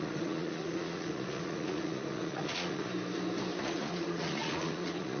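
Electric sewing machine running steadily with a constant motor hum, with a single sharp click about two and a half seconds in.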